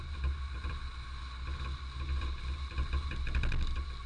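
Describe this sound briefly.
A car driving along a gravel road: the engine runs steadily under a constant rough tyre and road noise, with a heavy low rumble of wind buffeting on the microphone.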